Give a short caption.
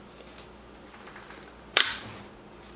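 Taco seasoning mix being shaken from its packet onto ground turkey in a stainless steel skillet: faint, quiet rustling and scratching.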